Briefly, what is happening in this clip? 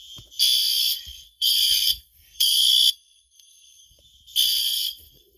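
Fire alarm horns sounding in the temporal-three evacuation pattern: three short high-pitched blasts.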